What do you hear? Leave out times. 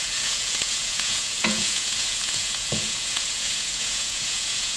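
Ground beef sizzling in hot oil in a non-stick frying pan as a wooden spoon stirs and breaks it up.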